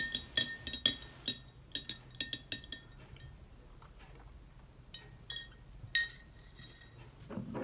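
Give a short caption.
Glassware and dishes handled on a tabletop.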